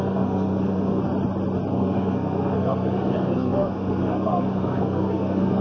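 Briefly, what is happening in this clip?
Engine of a small lake ferry boat running steadily, a constant low drone heard from on board.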